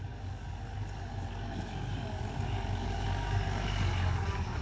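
Mahindra jeep's engine running as the jeep drives slowly up a dirt track towards the listener, getting louder as it approaches.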